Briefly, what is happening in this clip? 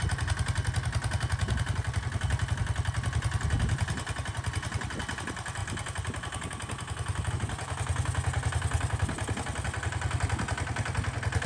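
Single-cylinder diesel engine of a two-wheel walking tractor running steadily under load as it pulls a disc plow through sandy soil, a fast even beat of firing strokes with some mechanical clatter.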